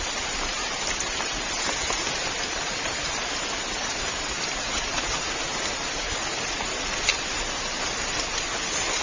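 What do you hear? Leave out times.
Steady rain hiss with a few faint clicks scattered through it.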